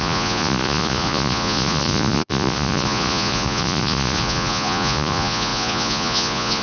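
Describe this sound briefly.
Heavy rain falling steadily onto a flooded paved street, an even hiss of drops splashing into standing water.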